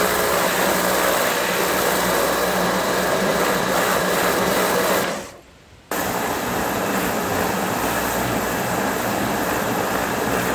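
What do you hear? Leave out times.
Karcher K2 compact electric pressure washer running, its high-pressure water jet spraying a brick and the wall behind it: a loud, steady rush of motor and water.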